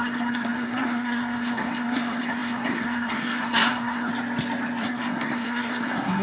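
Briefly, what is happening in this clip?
A steady low hum with hiss.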